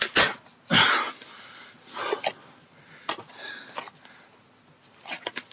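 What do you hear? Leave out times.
Cardboard and plastic parcel packaging being torn and handled by hand.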